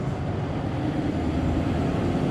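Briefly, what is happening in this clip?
Heavy diesel semi-trucks with tipper trailers full of crushed concrete driving past under load, engines running low and steady with tyre and road noise.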